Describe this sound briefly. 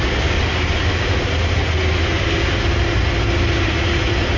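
Okuma MA-600H-II horizontal machining center running: a steady mechanical whir and rush of noise over a low rumble, with a few brief bumps.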